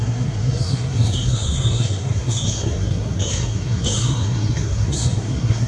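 A small bird calling: a series of short, high chirps, each sweeping downward, about one or two a second from about a second in, over a steady low rumble.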